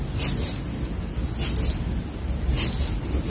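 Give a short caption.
Hand knitting on 3.5 mm knitting needles, heard faintly.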